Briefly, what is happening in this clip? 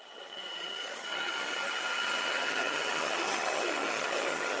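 Radio-controlled scale-model wheel loader at work.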